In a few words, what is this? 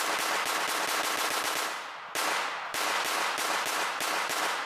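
rifle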